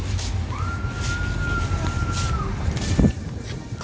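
Wind buffeting the microphone in a low rumble, with a thin steady high tone for about two seconds in the middle. A single sharp thump about three seconds in, after which the wind rumble drops away.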